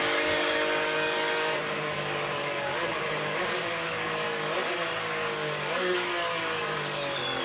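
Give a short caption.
Ferrari 550 Maranello GT1 race car's V12 heard onboard, pulling hard up through the gears with three upshifts.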